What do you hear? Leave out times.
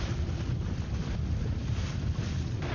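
Wind buffeting the microphone and water rushing along the hull of a sailboat under way, with a steady hum underneath.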